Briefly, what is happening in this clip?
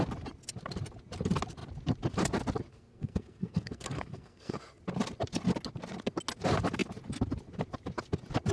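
Metal hand tools clinking and clattering irregularly as they are picked up and packed into a fabric tool bag.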